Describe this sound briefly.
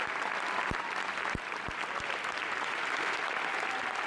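Large audience applauding, a dense patter of clapping with some loud single claps close by.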